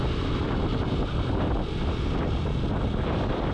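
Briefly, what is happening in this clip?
Steady noise of a moving road vehicle, engine and road noise together, with wind buffeting the microphone.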